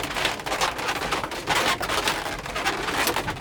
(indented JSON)
{
  "title": "Rijksstraatweg, Schalsum, Nederland - Scharstumer molen @ work - inside",
  "date": "2013-02-04 15:59:00",
  "description": "You can see the Scharstumer mill while driving on the A31 from Frjentsjer to Ljouwert (Franiker > Leeuwarden) on your right hand. When i asked, the kind miller allowed me to record the hughe wooden mechanism while he started up the mill.",
  "latitude": "53.19",
  "longitude": "5.59",
  "timezone": "Europe/Amsterdam"
}